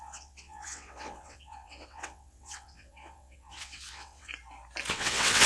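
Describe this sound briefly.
Close-miked mouth sounds of someone chewing food.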